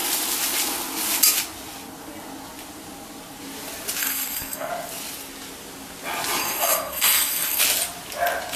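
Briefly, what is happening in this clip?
Plastic bags and bubble wrap crinkling as they are handled, with sharp clicks and clinks of small metal parts.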